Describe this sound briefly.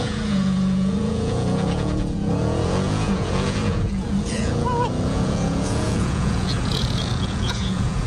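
Supercharged V8 of a Dodge Challenger SRT Hellcat Redeye, heard from inside the cabin, held at a steady raised rpm on launch control.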